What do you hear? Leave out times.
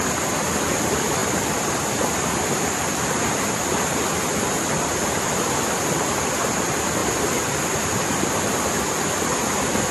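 Mountain stream in spate after heavy rain, its fast-flowing water roaring in a steady, unbroken rush.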